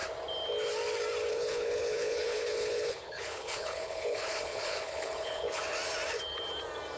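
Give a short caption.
Toy RC construction machines working.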